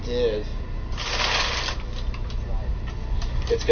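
Rustling of packing paper inside a cloth bag as a hand digs through it, one dense burst a little over a second in that lasts under a second.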